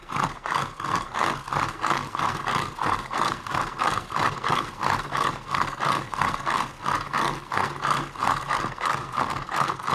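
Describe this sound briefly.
Hand-cranked plastic egg spinner whirring as its crank turns a raw egg in its shell to mix the yolk and white.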